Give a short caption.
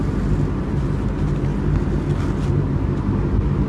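Rustling and handling of a nylon drawstring boot bag as it is picked up and laid down.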